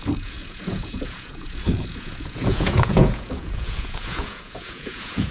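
Spinning reel being cranked to bring in hooked horse mackerel on a sabiki rig, with irregular handling knocks and one sharp knock about two and a half seconds in.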